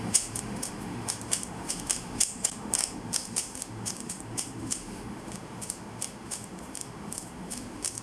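A MoYu RS3M2020 3x3 speed cube being turned by hand to scramble it: a quick, uneven run of light plastic clicks, several a second. A slightly louder knock comes near the end.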